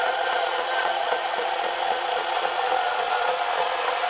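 Milwaukee M12 FUEL brushless compact band saw running steadily under load as its 12/14 TPI blade cuts through a larger piece of metal, with very little bog.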